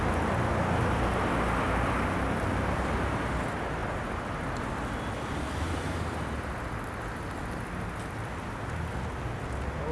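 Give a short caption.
Road traffic on a busy city street: a steady rush of passing cars, swelling and fading as vehicles go by.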